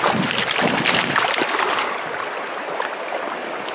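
Stream water running over stones, busier and splashier for the first two seconds, then settling to a steadier, quieter flow.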